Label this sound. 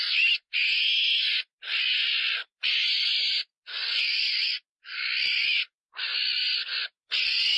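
mongoose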